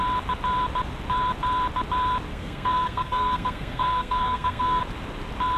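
Morse code sent as a single steady tone of about 1 kHz, in dashes and dots spelling CQ DX and starting over near the end. It comes through a shortwave AM receiver, with a hiss under the tone.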